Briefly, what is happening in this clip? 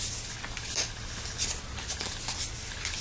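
Stiff, smooth-finished game cards being dealt one at a time onto a wooden table.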